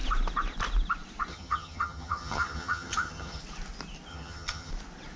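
Turkey calling: an even run of short, pitched yelp-like notes, about five a second, that fades away a little over two and a half seconds in. A few sharp clicks are heard along with it.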